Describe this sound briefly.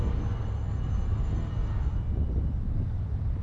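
Wind buffeting the microphone, a steady low rumble.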